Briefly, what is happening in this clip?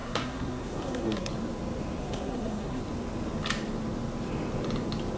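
A few light clicks and taps as bamboo strips are handled and pressed into place on a stone countertop, over a steady low room hum.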